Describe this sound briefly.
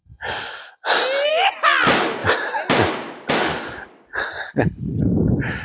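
People laughing hard in a run of breathy, wheezing bursts.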